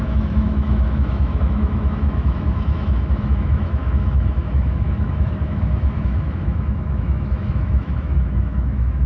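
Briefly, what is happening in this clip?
Low, steady rumble of a BNSF diesel freight locomotive approaching at a distance.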